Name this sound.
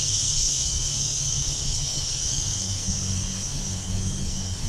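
insects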